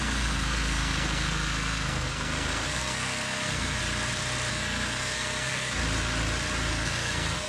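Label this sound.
jigsaw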